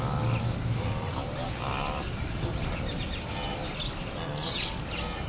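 Field sound of grazing wildebeest and zebra herds: short, faint animal calls come every second or two over a steady outdoor background, with a brief high bird chirp about four and a half seconds in.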